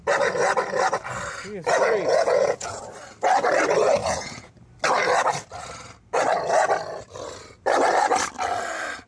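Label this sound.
dog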